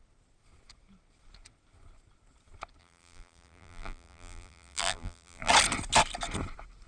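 Footsteps crunching and rustling through dry fallen leaves and undergrowth, with a few light snaps early on and a loud run of crunching strides from about four and a half seconds in.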